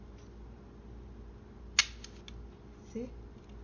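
A single sharp plastic click about two seconds in, as a Spider-Man Happy Meal toy's retracting string reels back in and its plastic web disc snaps back against the figure.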